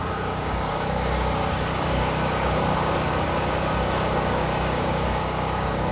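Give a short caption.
Westinghouse WGen 5300 portable generator's engine running steadily while it powers a sound system.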